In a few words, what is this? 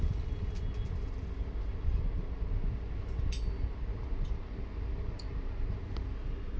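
plastic bracket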